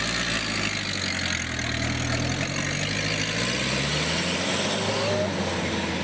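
Off-road jeep engine revving hard under load, its pitch rising about half a second in, climbing again around four and a half seconds in and dropping near the end. A steady hiss of the wheels churning through wet mud runs underneath.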